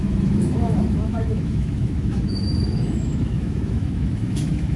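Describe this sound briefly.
Steady low rumbling background noise with faint voices talking in the background.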